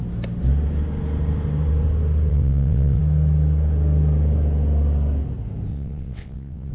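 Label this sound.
engine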